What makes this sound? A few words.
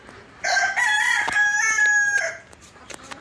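rooster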